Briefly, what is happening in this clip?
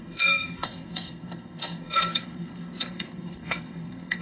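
A spoon clinking and tapping against bowls in irregular single strikes, each with a short bright ring, as dressing is scraped out of a small bowl onto vegetables in a stainless steel mixing bowl. A steady low hum runs underneath.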